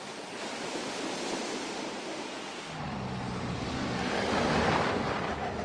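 Mercedes-Benz GLC 300 4Matic SUV driving over a dirt track: rushing tyre and wind noise, with a low engine hum coming in about halfway, swelling as the vehicle passes closest and then easing away.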